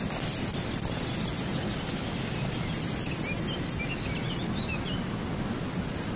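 Steady outdoor background hiss with a short run of faint, high bird chirps around the middle.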